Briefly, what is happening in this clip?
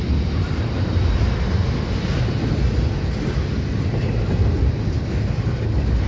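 Double-stack intermodal freight cars rolling past.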